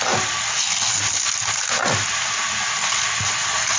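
Large kitchen knife shredding a head of cabbage on a cutting board: a run of crisp, crunchy slicing cuts, with a few sharper strokes as the blade goes through to the board.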